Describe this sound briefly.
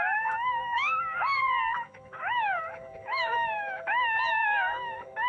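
Newborn West Highland White Terrier puppy crying.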